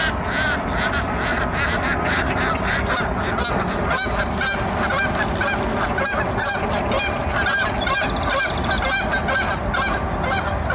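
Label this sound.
goose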